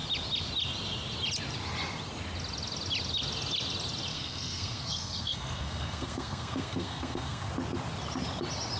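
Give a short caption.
Small birds chirping over a steady low outdoor background.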